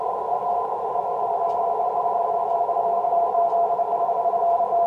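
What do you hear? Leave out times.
Morse code (CW) signal from the DXpedition station 3B9FR on the 6-metre band, heard through a Yaesu FT-736 receiver tuned to 50.105 MHz: a keyed tone of steady pitch over band hiss.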